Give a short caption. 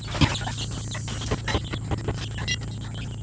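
Scattered clicks and knocks of hands and a tool working a new traction drive belt around the pulleys under a John Deere Z920M zero-turn mower, over a steady low hum.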